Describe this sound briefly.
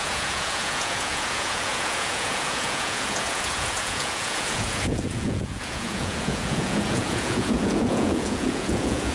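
Summer thunderstorm: steady rain falling.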